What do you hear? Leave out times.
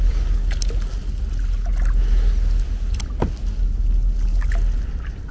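Paddling a kayak: the paddle blades splash now and then and water drips off them, over a steady rumble of wind on the microphone.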